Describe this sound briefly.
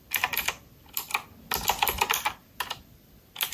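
Fast typing on a typewriter-style mechanical keyboard with round keycaps.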